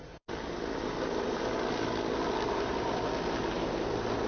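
Helicopter rotor and turbine noise, loud and steady, starting after a brief dropout about half a second in.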